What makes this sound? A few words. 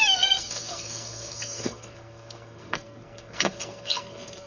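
cat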